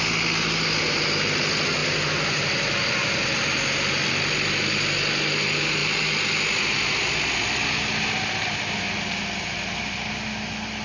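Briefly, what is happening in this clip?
A farm tractor's engine running steadily under load as it tows a loaded dump truck uphill, with the truck's engine running as well.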